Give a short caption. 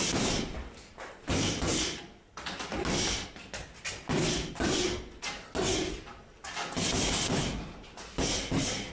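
Gloved punches landing on a 100-lb Everlast heavy bag.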